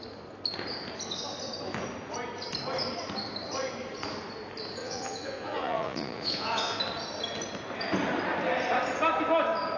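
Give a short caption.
Live youth basketball play in a large, echoing hall: the ball bouncing on the wooden court, with players and coaches shouting and calling.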